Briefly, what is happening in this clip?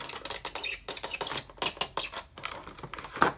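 Clear plastic insert of a Funko Pop box crackling and clicking as it is worked out of the cardboard packaging.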